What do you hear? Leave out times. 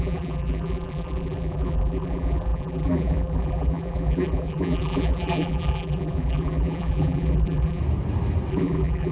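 Long freight train's cars rolling steadily past, a continuous heavy rumble with the wheels clacking over the rail joints and now and then a short wheel squeal.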